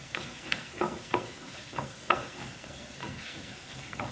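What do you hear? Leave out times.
Homemade wooden bar clamp being handled and adjusted: its wooden jaw and screw block knock and click against the notched wooden bar in an irregular string of sharp clacks.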